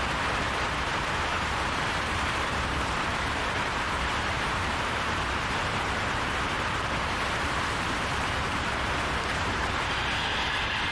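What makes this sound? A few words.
rain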